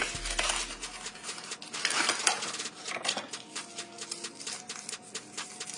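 Foil wrapper of a block of cream cheese being peeled open and crumpled by hand: a rapid run of small crinkles and crackles, loudest about two seconds in.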